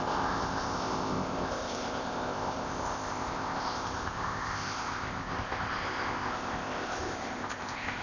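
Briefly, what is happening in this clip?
Road traffic passing on a nearby town street: a steady wash of car and engine noise.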